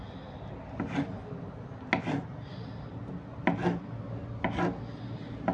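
Kitchen knife cutting a rolled log of soft dough into pieces on a wooden table: each cut is a short knock and scrape of the blade on the wood, about once a second.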